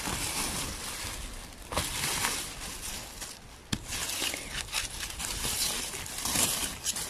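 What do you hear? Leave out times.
Close, irregular rustling and crinkling of dry grass, moss and twigs with small snaps and clicks, from gloved hands picking and cleaning mushrooms on the forest floor.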